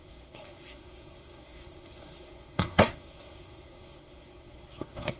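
Scissors snipping the membrane off a beaver oil sack: two sharp snips close together about two and a half seconds in, then a few softer clicks near the end, over quiet room tone with a faint steady hum.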